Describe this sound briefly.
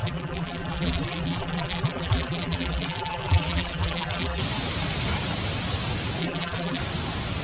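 Steady outdoor background noise: an even hiss over a low rumble.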